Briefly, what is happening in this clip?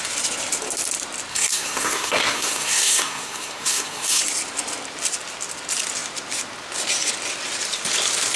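Cut greenery, salal and dracaena leaves, rustling as it is handled and arranged, with scattered sharp snips and clicks of stems being cut with a knife.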